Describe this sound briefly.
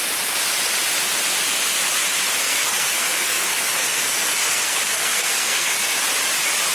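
Waterfall pouring into a rock pool: a steady rushing of water.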